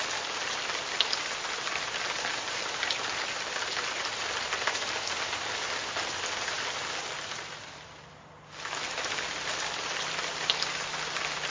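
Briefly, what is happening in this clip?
Steady rush of splashing water from a garden waterfall and stream.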